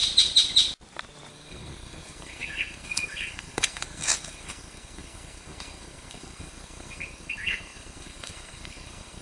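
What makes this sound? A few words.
bird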